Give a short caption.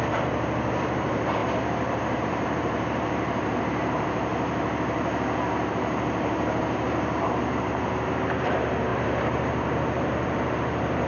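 Steady drone of a boat's engine running under way, with a constant low hum and water and wind noise, heard from on deck.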